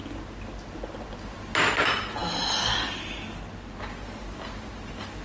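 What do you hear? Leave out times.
Tableware clinking at a meal.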